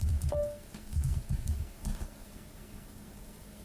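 Computer keyboard typing: a quick run of keystrokes over the first two seconds as a terminal command is typed in.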